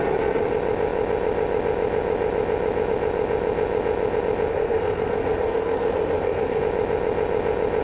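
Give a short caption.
Tamiya RC truck's SMX sound unit playing a diesel truck engine through its small speaker.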